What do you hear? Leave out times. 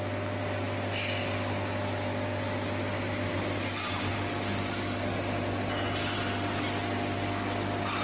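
Steady low hum of aquarium equipment such as an air pump running the bubble columns.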